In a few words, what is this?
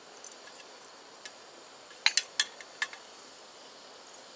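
kettle lid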